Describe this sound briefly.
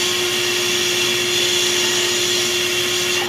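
Abrasive blast cabinet in use.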